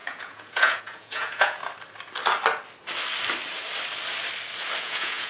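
Plastic packaging being handled: several sharp crackles from a clear plastic blister pack, then about three seconds of continuous crinkling as bubble wrap is unwrapped from a flashlight reflector.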